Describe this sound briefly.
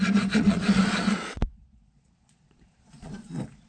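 Hand file scraping back and forth on a metal barrel lug set in a muzzleloader barrel's dovetail, filing the lug's sides flush with the barrel.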